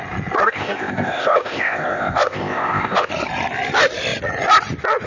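Dogs snarling and barking at each other in a fight, with sharp barks about once a second over continuous growling.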